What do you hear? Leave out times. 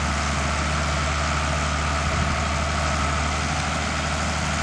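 International Harvester farm tractor with a front-end loader.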